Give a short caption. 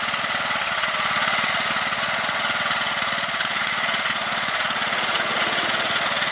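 Snapper LT11 lawn tractor's engine running steadily as the tractor drives along pushing its front plow blade.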